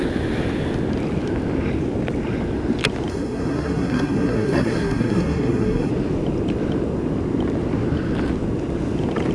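Steady wind buffeting the microphone over the low rush of open water around a kayak, with a single sharp click about two and a half seconds in.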